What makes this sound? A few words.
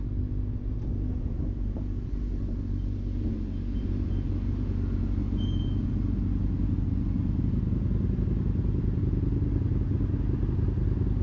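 motorcycle engine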